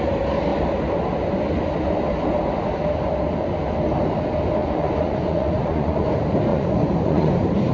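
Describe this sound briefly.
Prague Metro M1 train running between stations.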